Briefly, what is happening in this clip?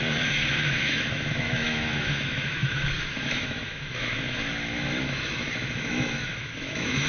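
Motocross bike engine racing, revving up and easing off again and again as the throttle opens and closes, under a loud rushing hiss.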